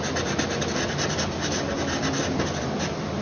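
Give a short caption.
Felt-tip permanent marker scribbling on paper.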